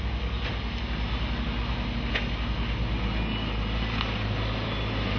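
JCB Teletruck telescopic forklift's engine running steadily as its boom lifts an appliance out of a pickup bed, with a few faint clicks.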